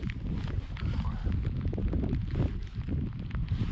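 Wind rumbling on a GoPro microphone in the rain, with irregular sharp clicks and taps as a carp angler's spinning reel is wound in.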